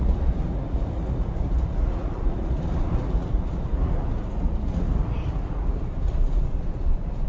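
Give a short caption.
Cabin noise of a Volvo B8RLE single-deck bus under way, heard from inside: the rear-mounted six-cylinder diesel and the tyres give a steady low running noise. A faint engine and driveline whine shifts in pitch now and then, and the body gives occasional knocks and rattles.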